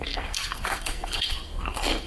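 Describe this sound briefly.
Biting and chewing of crispy fried starch sausages: the coating crunches in dense bursts of crackly bites, with softer chewing between them.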